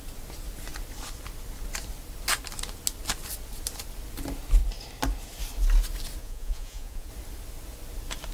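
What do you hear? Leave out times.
Trading cards handled by hand: flipped through in a stack and dropped onto piles on a table, giving irregular light clicks and taps with a few soft thumps.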